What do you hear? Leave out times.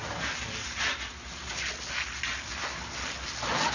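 Fire hose spraying a stream of water onto smouldering rubble.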